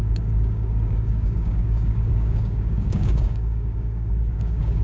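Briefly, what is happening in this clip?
Car engine and tyre noise while driving.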